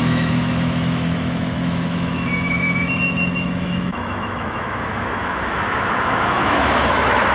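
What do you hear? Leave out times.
Diesel engines running steadily.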